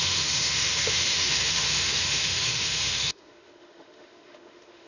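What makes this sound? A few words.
sizzling food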